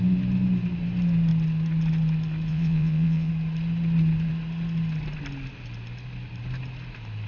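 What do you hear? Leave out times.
A four-wheel drive's engine is heard from inside the cab, pulling steadily under load as the vehicle fords deep floodwater, with water washing over a tarp on the bonnet.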